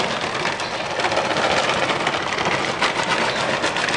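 Shredded cheese shaken from a plastic bag onto a sauced pizza base: a steady dense patter of strands landing, with the bag rustling and a couple of louder ticks.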